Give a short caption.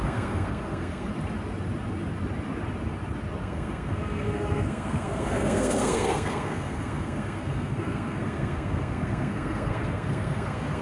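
Steady road and engine noise inside a moving car at highway speed.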